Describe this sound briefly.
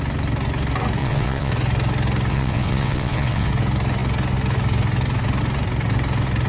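Terramite T5C backhoe's 20 hp Kohler gas engine running steadily as the backhoe is worked.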